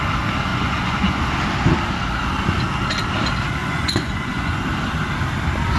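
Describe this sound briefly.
Steady motor-vehicle noise.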